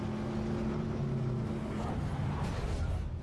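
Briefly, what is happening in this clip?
Film soundtrack of big, heavily modified vehicle engines revving and running hard as the convoy moves off.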